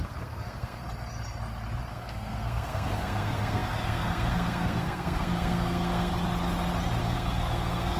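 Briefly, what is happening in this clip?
Loaded dump truck's diesel engine running as it moves over rough dirt, its note rising and falling under load.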